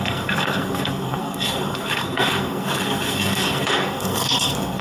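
Scattered light clicks and taps as garlic and onion pieces are picked off a ceramic plate and dropped into a stainless-steel mixer jar. The sharpest tap comes about four seconds in.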